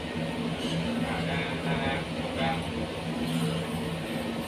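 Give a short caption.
Cremation furnace burner and blower running steadily, a constant low hum and rush of air and flame.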